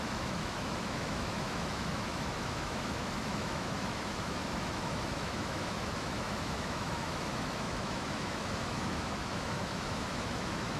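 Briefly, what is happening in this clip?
Whitewater rapid rushing in a steady, even wash of churning water, the river running at about 943 cfs.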